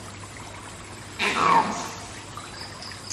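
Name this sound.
monkey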